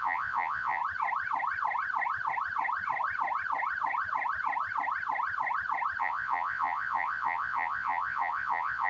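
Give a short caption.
Australian police car siren sounding continuously in a fast yelp.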